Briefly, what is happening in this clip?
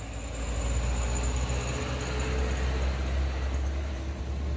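Engines of cars, a minibus and light box trucks running under load as they climb a steep road past the microphone, with a horn tooting.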